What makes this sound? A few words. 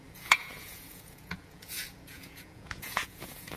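coffee grinder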